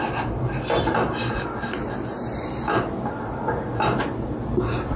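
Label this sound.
spatula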